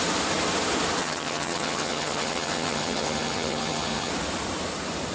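Rough sea surf surging and breaking against shore rocks: a steady rushing wash of water that eases slightly toward the end.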